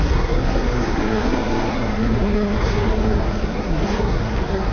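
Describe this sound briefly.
Kawasaki Versys-X 300 parallel-twin engine running at steady revs while riding.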